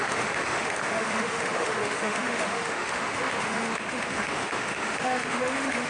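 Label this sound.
applause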